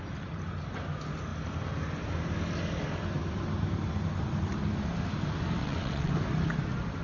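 Street traffic: a motor vehicle's engine running close by as a steady low hum, growing louder from about a second in and easing slightly near the end.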